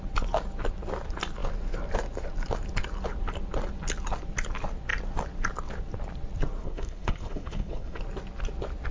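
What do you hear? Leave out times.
A person chewing crunchy kimchi: a steady run of wet crunches and clicks.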